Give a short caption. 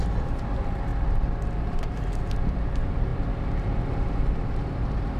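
Heavily loaded steel hand trolley rolling over asphalt: a steady low rumble from its wheels.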